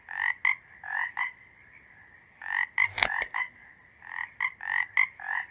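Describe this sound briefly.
Frogs calling.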